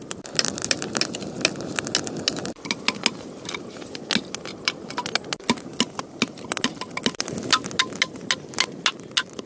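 A blade knocking against wood: a run of sharp, light knocks, irregular at first, then settling near the end into a quick steady rhythm of about three to four strokes a second.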